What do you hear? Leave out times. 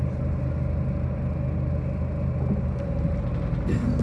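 City bus running with a steady engine drone.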